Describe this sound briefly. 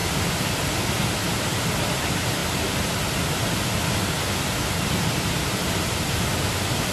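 Waterfall plunging into a pool: a steady, even rush of falling water.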